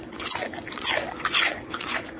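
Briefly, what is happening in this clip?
Crunchy food being chewed close to the microphone.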